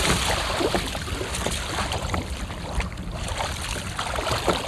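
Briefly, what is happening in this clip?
Wind buffeting the microphone over choppy water, with water slapping against a kayak and irregular splashes from paddle strokes.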